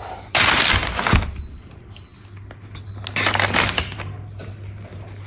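Paper packaging rustling and crinkling as the new laptop is turned over and its lid is opened, in two bursts: a louder one about half a second in and another about three and a half seconds in.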